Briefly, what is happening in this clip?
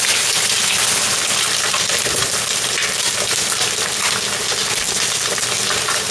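Three eggs frying in a skillet: a steady sizzle with frequent small crackles and pops of spitting fat.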